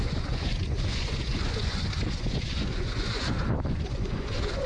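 Wind rushing over a helmet or chest camera's microphone, mixed with the steady roll and clatter of mountain bike tyres on a dry dirt trail during a fast downhill descent.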